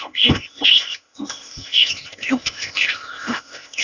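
A few short bird squawks, mixed with knocks and scrapes of a wooden board being lifted off a nest box.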